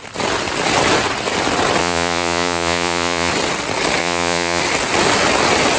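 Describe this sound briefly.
Heavy rain hitting a tent's fabric, heard from inside the tent as a steady, dense hiss of drops.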